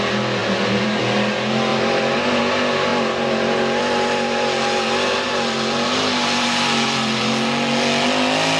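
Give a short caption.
Mini pulling tractor's engine running hard at high revs under load as it drags a weight-transfer sled, its pitch wavering.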